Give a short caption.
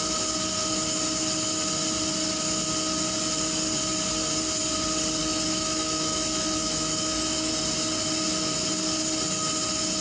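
Almig Variable 55 variable-speed oil-injected air compressor running steadily on load, a constant rushing noise with a steady whine of several pitches over it.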